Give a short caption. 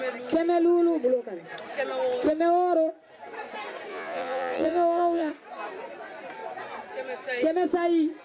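A woman's voice over a PA microphone, calling out in drawn-out, chanted phrases that hold steady pitches, with crowd chatter underneath.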